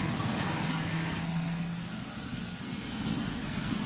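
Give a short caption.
A city tram running past on the street: a steady low motor hum over road and rail noise.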